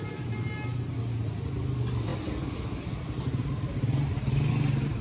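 Street traffic with a motor vehicle engine running close by, a steady low hum that grows louder about three and a half to four and a half seconds in, with a few brief high chirps over it.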